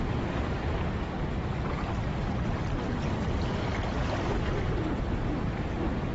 At the fishing port, wave, wind
Zoom H2n MS+XY
2 April 2018, ~13:00